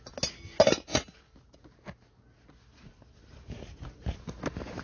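Metal and glass camp cook-kit items, a stainless steel pot, glass sauce bottle and metal tongs, clinking and knocking as they are handled in a bag. A few sharp clinks come in the first second or so, then quieter rustling and small knocks.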